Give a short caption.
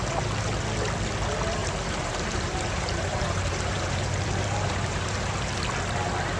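Shallow creek running over rocks and pebbles: a steady trickling of flowing water.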